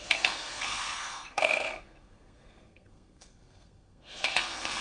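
A slow, deep breath drawn through the mouthpiece and tubing of a three-ball incentive spirometer, about two seconds long and growing louder near its end. After a pause of about two seconds comes a second long breath through the mouthpiece.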